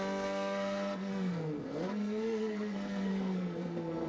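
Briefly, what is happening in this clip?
TC 850 race car engine, heard from inside the car at full racing pace.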